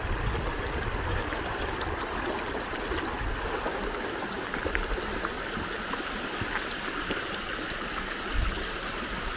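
Creek water running steadily, with low wind rumble on the microphone now and then, strongest about eight seconds in.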